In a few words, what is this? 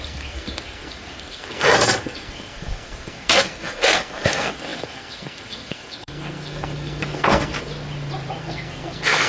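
shovel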